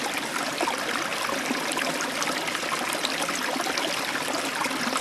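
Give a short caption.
Steady rush of running water in an otter exhibit pool.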